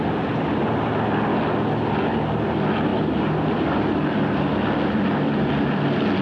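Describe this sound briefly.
Radial piston engines of a B-17 bomber droning loudly and steadily in a low flypast.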